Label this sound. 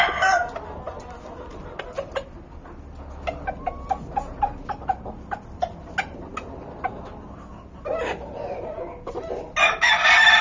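rooster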